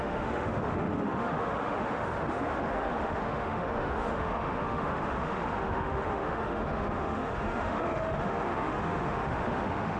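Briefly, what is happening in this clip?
Steady outdoor noise of road traffic below mixed with distant jet airliner engines at the airport, with wind on the microphone.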